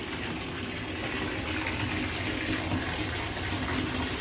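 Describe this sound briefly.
Bath tap running, water pouring steadily into a bathtub.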